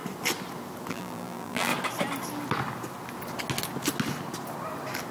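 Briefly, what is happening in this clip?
Basketball bouncing on asphalt: about seven sharp, unevenly spaced bounces.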